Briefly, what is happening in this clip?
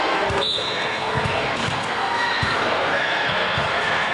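Echoing indoor volleyball-hall din: a mix of many players' and spectators' voices, with the ball being hit and sneakers squeaking on the hardwood court. Short high whistle-like tones come at intervals.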